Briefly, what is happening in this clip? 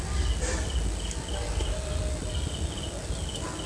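An insect chirping.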